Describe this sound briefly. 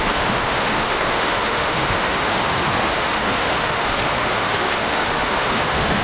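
Heavy tropical rain falling steadily in a dense, even hiss.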